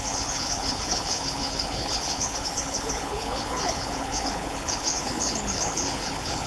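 Chorus of insects: a shrill, high-pitched trill that swells and breaks off in uneven stretches. A few faint bird calls come about two and a half to three and a half seconds in.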